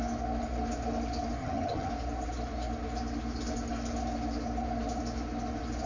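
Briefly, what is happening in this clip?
Portable dishwasher's wash pump running, heard from inside the tub: a steady hum with a low rumble under it, with water spraying and sloshing against the racks and walls.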